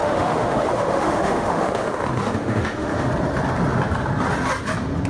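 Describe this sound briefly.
Skateboard wheels rolling over a tiled walkway: a loud, steady rolling rumble.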